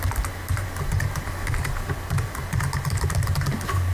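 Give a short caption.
Typing on a computer keyboard.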